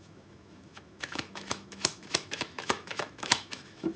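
Tarot deck being shuffled by hand: a run of quick, irregular card clicks starting about a second in.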